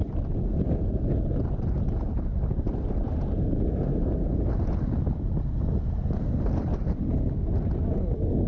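Wind rushing over the camera microphone on an Indian Chief Bobber motorcycle under way, mixed with the steady running of its V-twin engine.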